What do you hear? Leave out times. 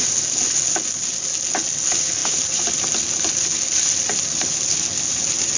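Fried rice sizzling in a stone-coated nonstick frying pan over a gas flame while a wooden spatula stirs and scrapes it, with quick repeated scraping strokes over a steady frying hiss.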